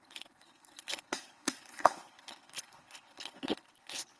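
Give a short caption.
Scattered sharp clicks and snaps of dry wood as a baby macaque picks at and handles a dry stick.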